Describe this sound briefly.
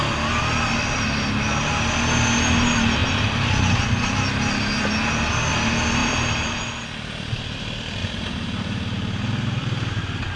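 ATV engine running under throttle on a trail.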